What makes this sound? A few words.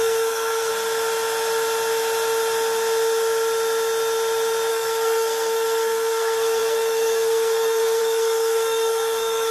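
milling spindle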